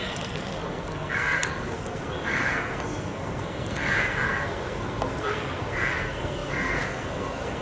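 A crow cawing repeatedly, about six harsh caws roughly a second apart, over a steady low background noise.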